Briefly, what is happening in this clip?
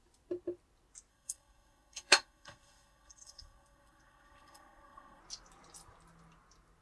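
A series of sharp clicks and knocks of hard objects.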